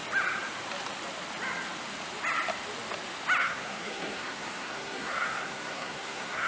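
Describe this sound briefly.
Cheetah chirping.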